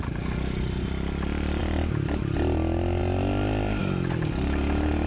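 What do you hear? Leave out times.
TaoTao DB14 110cc single-cylinder four-stroke dirt bike engine running under way.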